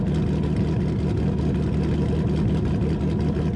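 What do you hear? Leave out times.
Cammed 6.1-litre Hemi V8 of a Dodge Challenger SRT8 idling steadily through catless midpipes, resonator-deleted exhaust and stock mufflers, heard at the tailpipes.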